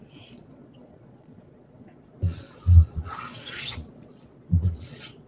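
Rubbing and rustling handling noise in two passes, the first with a low thump near its middle and the second short and near the end.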